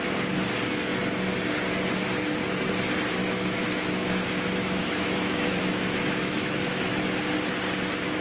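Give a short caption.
Motorboat engine running at a steady speed, a constant drone, over the rush of churning wake water.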